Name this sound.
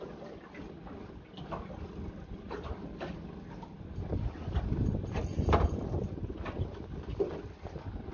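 wind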